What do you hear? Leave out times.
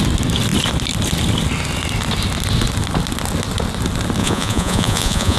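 Open campfire of dry twigs and split wood burning, with irregular sharp crackles and pops over a steady low rumble.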